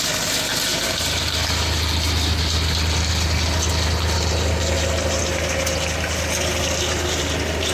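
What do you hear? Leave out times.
A herd of Guzerat zebu cattle on the move along a gravel road, a steady shuffle of hooves and bodies.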